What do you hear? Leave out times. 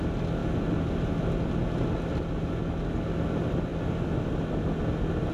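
Off-road utility vehicle driving at a steady speed on a gravel trail: the engine holds a constant drone under an even rush of tyre and wind noise.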